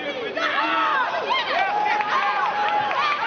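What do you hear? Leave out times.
Many voices shouting and calling out over one another at a rugby sevens match, with some long drawn-out calls among them.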